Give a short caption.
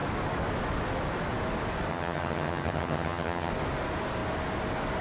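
Steady rushing air noise and ducted-fan whine from an E-flite Viper 70mm EDF jet in flight, recorded onboard.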